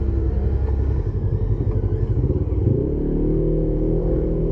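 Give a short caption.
Side-by-side UTV engine running hard and revving, its pitch rising and falling with the throttle and shifting several times.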